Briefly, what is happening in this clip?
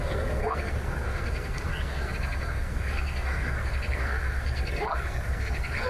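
Frogs croaking in a chorus.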